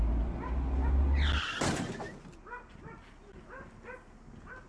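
A low rumble that stops about one and a half seconds in, then a sudden loud bang with a falling whoosh, the sound of a car collision. After it comes a string of short, high yelping calls from an animal.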